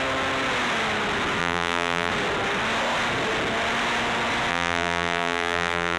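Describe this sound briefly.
Motor and propeller of a scratch-built FPV flying wing, heard through its onboard camera as a loud steady drone over rushing wind.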